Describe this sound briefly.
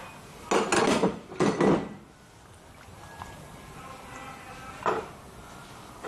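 Metal spoon clanking and scraping against a stainless steel pot while stirring noodles and vegetables.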